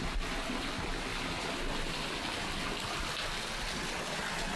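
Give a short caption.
Steady splashing rush of a thin waterfall pouring off a rock overhang onto stones and a shallow pool.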